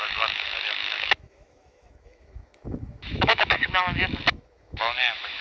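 Railway-band radio traffic from a Quansheng UV-K5 handheld's speaker: a hissy voice transmission cuts off with a short burst of noise, the squelch tail, about one and a half seconds in. After a pause another short transmission comes in and ends abruptly, and a third starts near the end.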